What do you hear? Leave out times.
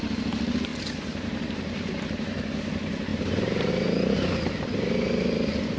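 Motorcycle engine running at low speed over a rough dirt trail.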